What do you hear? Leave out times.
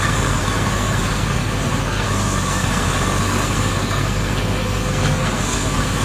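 Caterpillar 330 hydraulic excavator's diesel engine running steadily during its warm-up while the boom and bucket are cycled, with a few faint clicks.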